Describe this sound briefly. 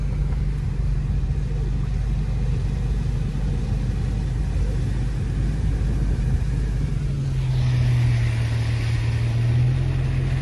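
Car engine and road noise heard from inside the moving car. A steady engine hum dips briefly.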